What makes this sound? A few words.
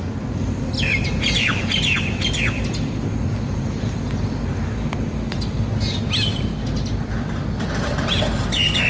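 starling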